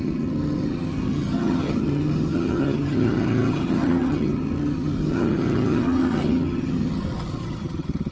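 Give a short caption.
2021 Honda CRF250R's single-cylinder four-stroke engine through a Yoshimura RS-9T titanium exhaust, running hard on a dirt trail.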